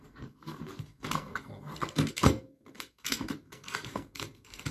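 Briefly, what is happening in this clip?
Plastic smoke detector being pushed and twisted onto its ceiling mounting plate by hand: a run of irregular plastic clicks, knocks and scraping.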